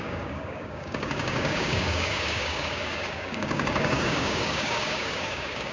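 Stadium pyrotechnics firing: a dense, rapid crackle of spark fountains and shells that starts about a second in and runs on like machine-gun fire.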